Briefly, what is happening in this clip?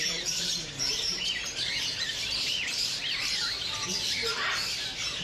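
Many caged pet birds chirping and squawking together, a dense chorus of short, overlapping rising and falling calls.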